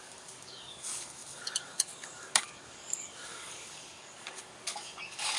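Pipe wrench working the threaded gland nut loose on a hydraulic cylinder: scattered light metal clicks and scrapes, with one sharper click about two seconds in and a busier spell of scraping near the end.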